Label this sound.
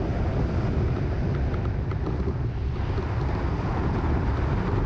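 wind noise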